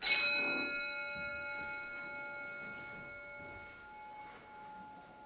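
Altar bell struck once, ringing out in several clear tones that fade slowly with a light wavering beat over about five seconds; the kind of bell rung at the priest's communion.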